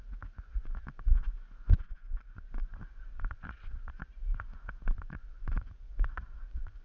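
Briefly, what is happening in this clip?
Paintball marker and hopper jostled while carried at a walk.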